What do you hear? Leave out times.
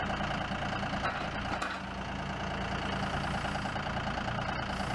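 John Deere 5065E tractor's three-cylinder diesel engine running steadily while the 520M front loader is raised and lowered.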